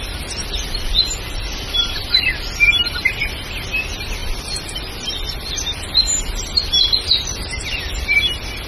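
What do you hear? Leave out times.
Small birds chirping and twittering: many short, high calls scattered throughout.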